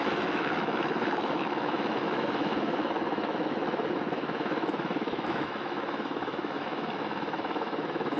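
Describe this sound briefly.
PZL W-3 Sokół helicopter's rotors and twin turboshaft engines running steadily at high power, a dense rotor noise with a steady turbine whine.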